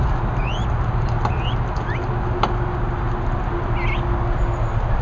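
Peacock chicks giving a handful of short, rising peeps, spaced a second or so apart, over a steady low rumble.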